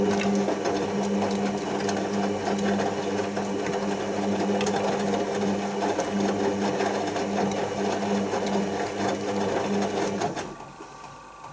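Hoover Optima OPH714D front-loading washing machine's drum motor turning the drum during a rinse: a steady motor hum with wet towels and water sloshing and clicking in the drum. The motor stops near the end, pausing the tumble.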